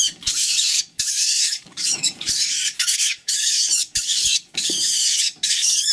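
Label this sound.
mink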